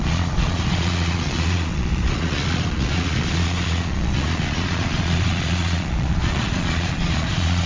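Hitachi EX3600 mining excavator's large diesel engine running steadily, a deep even drone under a loud rush of air that swells briefly every second or two.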